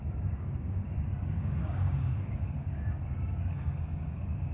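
Cars driving slowly past on a street: a steady low engine and tyre rumble, swelling as one vehicle passes about one and a half seconds in.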